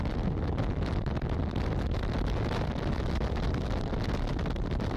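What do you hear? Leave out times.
Speedboat running at speed over choppy water: engine, water rushing along the hull and wind buffeting the microphone blend into one loud, steady noise.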